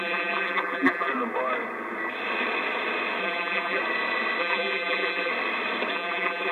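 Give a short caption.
President Adams AM-SSB CB transceiver receiving the 11-metre band: steady static hiss with faint, garbled distant voices coming through.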